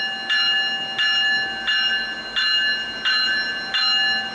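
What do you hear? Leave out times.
Steady hum of a Tri-Rail commuter train standing at the platform.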